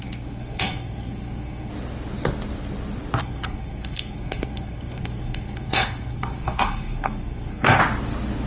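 Small plastic LEGO pieces being snapped together by hand: scattered sharp clicks, the two loudest about five and a half and seven and a half seconds in.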